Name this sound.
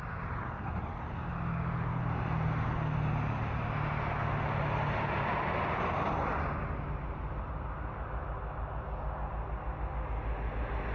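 freight train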